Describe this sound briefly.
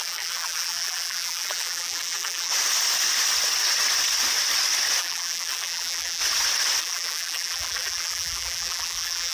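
Rushing water of a stream or small river flowing steadily: an even hiss with no pitched sounds.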